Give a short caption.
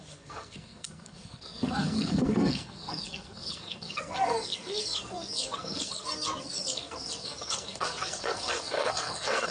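Domestic chickens.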